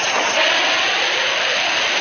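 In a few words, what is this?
jet engine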